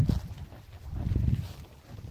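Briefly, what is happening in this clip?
A horse grazing right by the microphone, cropping and chewing grass with scattered short crunches.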